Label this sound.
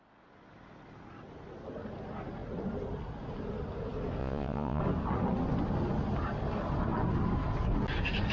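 fountain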